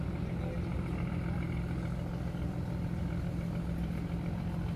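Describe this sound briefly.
Large boat diesel engine running steadily under way, a low, even drone that holds the same pitch throughout.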